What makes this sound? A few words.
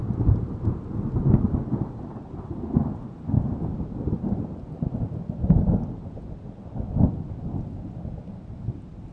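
rumble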